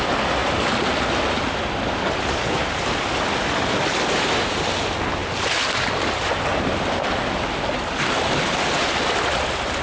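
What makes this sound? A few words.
sea waves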